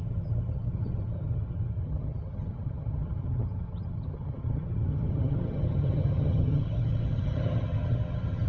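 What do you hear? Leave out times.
A 4WD's engine running as the vehicle is driven slowly along a dirt bush track, with a steady low drone.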